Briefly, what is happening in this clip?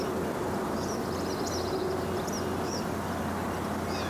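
Many short, high bird chirps and peeps scattered throughout, over a steady low hum.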